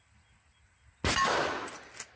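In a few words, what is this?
rifle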